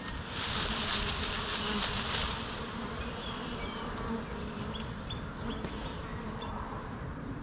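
Many honeybees buzzing steadily as they forage on a flowering bush. A loud hiss overlies the buzzing from about half a second in for about two seconds.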